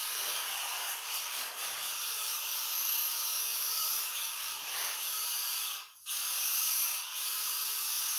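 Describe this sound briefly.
Mini RC drift car's hard tyres hissing and scrubbing across a tiled floor as the rear-wheel-drive car slides sideways through corners.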